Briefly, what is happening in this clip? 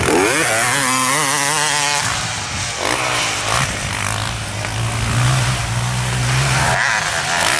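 Husqvarna FC 450 motocross bike's single-cylinder four-stroke engine revving up and dropping off over and over, its pitch climbing under throttle and falling each time it shuts off, as the bike accelerates out of corners and over jumps.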